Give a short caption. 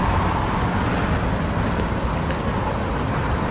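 Steady low rumble of motor vehicle noise.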